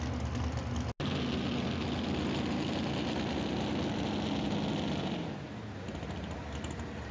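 A competition pulling vehicle's engine running hard under load. The sound cuts out for an instant about a second in. Near five and a half seconds in it falls back to a quieter, steady running.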